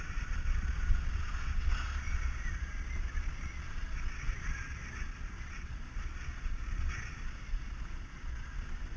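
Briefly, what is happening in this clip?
Wind rumbling on an action camera's microphone during a fast run down a groomed slope, over a steady hiss of edges sliding on packed snow.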